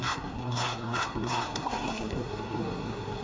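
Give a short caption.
Electric meat slicer (HFS-350G): a click as its rotary switch is turned.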